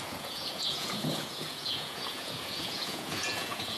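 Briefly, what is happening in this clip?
Light, scattered patter of border collie puppies' paws and claws on terracotta floor tiles as they run about.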